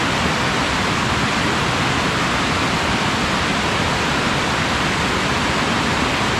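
Steady rushing of a small creek cascading over rocks.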